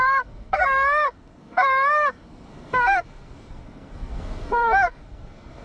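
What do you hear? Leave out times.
Six loud Canada-goose-style honks at uneven intervals.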